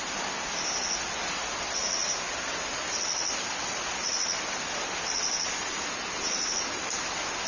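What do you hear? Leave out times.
Steady rain falling on garden foliage and waterlogged ground.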